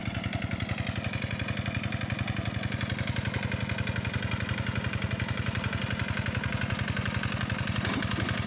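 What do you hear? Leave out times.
A two-wheel hand tractor's single-cylinder diesel engine runs steadily under load as it drags its cage wheels through paddy mud. It grows steadily louder as the tractor approaches.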